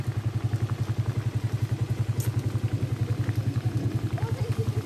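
Motorcycle engine running at low revs with a steady, rapid exhaust pulse as the bike rolls slowly.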